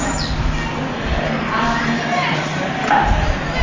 Suleiman Fasha St, Acre, Israel - Alley, women, Acre
talk, arabic, alley, womans
3 May